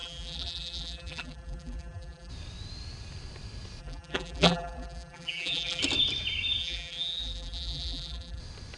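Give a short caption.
A bow being shot: a few sharp snaps of the string as arrows are loosed. Birds chirp between the shots.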